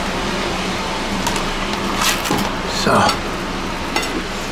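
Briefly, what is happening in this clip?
Metal spoon scraping and clinking against a plastic coleslaw tub as coleslaw is spooned out.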